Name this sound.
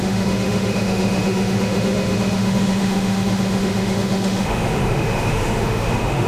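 combine harvester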